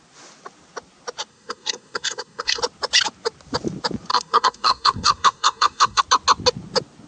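Female chukar partridge calling: a run of short, sharp clucking notes that speed up and grow louder, reaching about five a second, then stop about six and a half seconds in.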